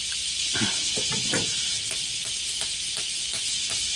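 Light, evenly spaced taps about three a second as the end cap is tapped onto the end of a tarp pole, after a dull handling knock about a second in. A steady high insect drone hisses underneath.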